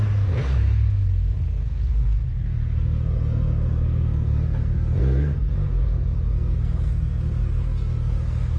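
Motorcycle engine running at low speed, heard from the rider's seat; the engine note rises and falls briefly about five seconds in.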